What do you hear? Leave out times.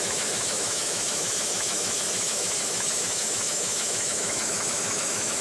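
Printing press running at a steady pace, printing book covers: a continuous mechanical clatter with a steady high hiss on top.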